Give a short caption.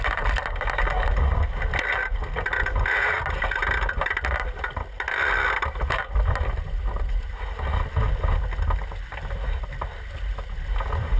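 Javelin skiff sailing fast downwind: water rushing and spraying along the hull, with a steady low wind rumble on the boat-mounted camera's microphone.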